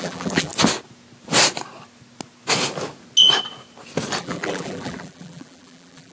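Jack Russell terrier puppy making a few short, sharp sounds as she plays right at the phone on a bed, the loudest about half a second in, with a brief high squeak about halfway through and a soft rustle of bedding after it.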